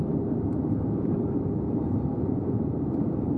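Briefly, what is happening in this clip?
Steady cabin rumble of an Airbus A320neo in descent, heard from inside the cabin, with a faint steady hum on top.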